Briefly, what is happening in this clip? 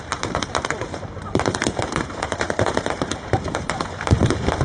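Dense blank gunfire: rapid machine-gun bursts and crackling rifle shots throughout, with a few deeper booms.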